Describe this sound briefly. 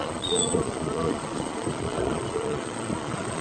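Riding noise inside a moving enclosed electric tricycle: the cabin rattles and rumbles over a wet road with wind noise, under a faint steady whine.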